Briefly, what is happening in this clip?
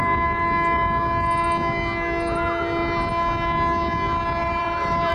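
Indian Railways electric locomotive sounding one long, steady multi-tone horn blast as it approaches, over the rumble of the train on the track.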